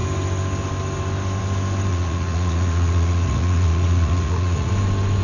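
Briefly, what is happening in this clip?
Speedboat's outboard motor running at a steady speed, a constant drone that does not change in pitch, with a rush of water and wind beneath it.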